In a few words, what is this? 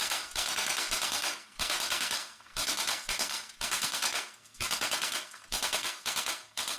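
BB machine gun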